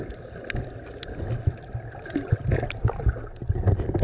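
Water heard underwater through the camera: a muffled, churning low rumble with many scattered sharp clicks and crackles as a snorkeler swims along the rocks.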